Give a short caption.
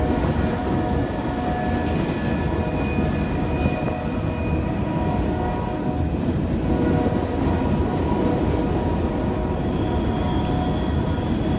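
Loaded covered hopper cars of a freight grain train rolling past at speed, with a steady rumble and wheels clacking over the rail joints.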